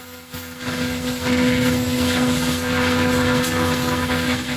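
Two energized 230 V AC contactor coils humming: a faint, steady electrical hum with a clear tone, fading in about a second in.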